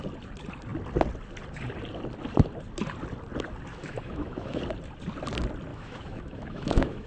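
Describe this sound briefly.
Choppy lake water slapping and splashing against a kayak's bow as it moves through small waves, in irregular splashes over a steady wash of water.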